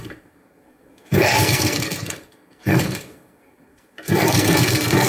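Sewing machine stitching a dart in blouse fabric in short runs, stopping and starting: a run trails off just after the start, then three more follow, one about a second long, one brief, and a last of about two seconds.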